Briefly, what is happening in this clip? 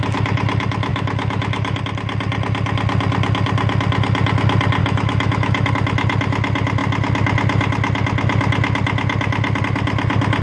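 Yanmar 2GM20 two-cylinder marine diesel engine running at a steady speed on a test run after a service.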